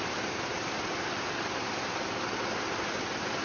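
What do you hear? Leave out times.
Go-kart engines running as a steady mechanical drone.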